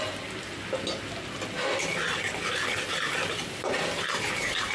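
Metal spatula stirring and scraping a spice paste sizzling in hot oil in a steel karai, with two sharp knocks against the pan, about a second in and near the end.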